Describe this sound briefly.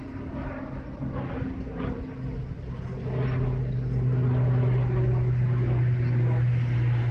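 Twin-turboprop airliner flying overhead: a steady low propeller drone with a humming tone.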